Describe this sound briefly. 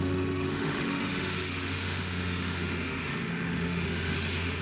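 Claas Jaguar 970 self-propelled forage harvester chopping maize with its Orbis 750 header: its engine runs steadily under load, with a rushing noise from the chopper and the crop being blown through the spout into a trailer alongside.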